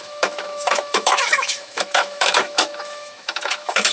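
Bike-rack mounting bar being pulled back out through the racks' tubes, rattling in a run of irregular clicks and knocks.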